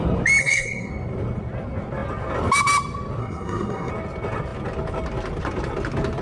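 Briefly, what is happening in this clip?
Steam engine whistles of different pitches.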